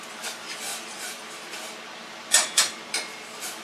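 Metal spoon knocking sharply against a cooking pot three times in quick succession, about two and a half seconds in.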